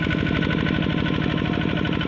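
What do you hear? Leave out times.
Single-cylinder diesel engine of a two-wheel walking tractor running under load as it hauls a trailer through mud, a steady chugging beat.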